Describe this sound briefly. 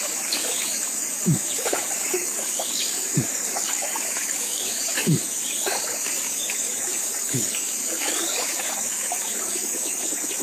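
River water flowing and trickling steadily.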